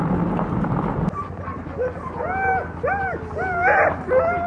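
Harnessed sled huskies yelping and whining in a quick series of short cries that rise and fall in pitch, starting about two seconds in. Before that, a steady low rumble of the cart rolling over the snowy track cuts off suddenly about a second in.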